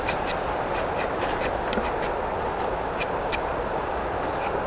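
Rubber tapping among the trees: a steady rasping scrape with irregular sharp clicks and crackles over it.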